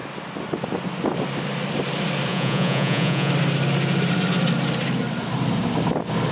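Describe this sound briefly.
Chiltern Railways Class 68 diesel-hauled passenger train passing at speed.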